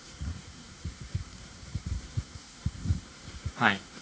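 Irregular low, muffled thumps and bumps of a microphone being handled, several a second, as the microphone changes hands for the next question.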